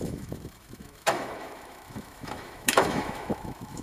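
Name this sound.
pliers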